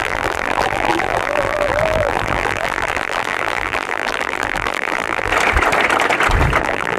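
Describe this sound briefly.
Crowd applauding.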